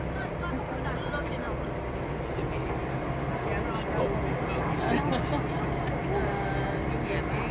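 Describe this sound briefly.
Ferry engine running with a steady low drone throughout, under the chatter of a crowd of passengers on deck.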